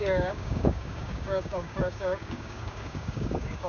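Wind buffeting the microphone as a low, uneven rumble, with short stretches of people's voices over it.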